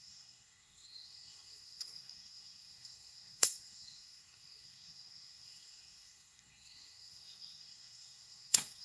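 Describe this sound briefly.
Steady high-pitched insect chorus of crickets or cicadas.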